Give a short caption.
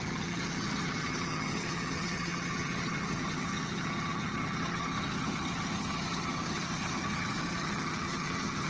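Two-stroke motorized-bicycle kit engine idling steadily.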